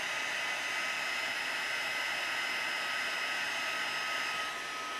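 Electric embossing heat tool blowing steadily, a fan hiss with a thin steady whine, melting white embossing powder on cardstock. The hiss softens slightly near the end.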